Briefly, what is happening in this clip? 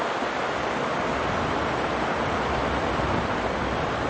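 Mountain stream rushing steadily over rocks, an even hiss.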